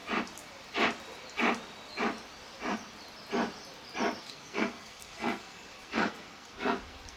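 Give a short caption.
LMS Black Five 4-6-0 steam locomotive 44871 working slowly.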